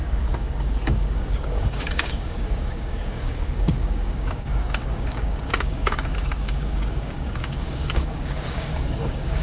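Scattered sharp clicks and light knocks of hard plastic parts being handled against a car dashboard: an aftermarket screen and a trim housing being moved and set in place, over a steady low rumble.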